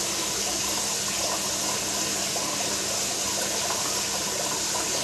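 Aquarium filter pump running: a steady rush of circulating water with a low, even hum.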